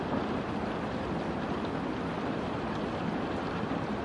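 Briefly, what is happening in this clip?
Steady rainfall: a dense, even hiss.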